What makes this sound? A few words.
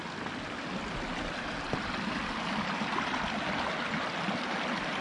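creek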